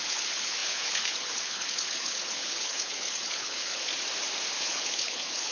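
Waterfall: a steady hiss of water falling and spattering onto rock.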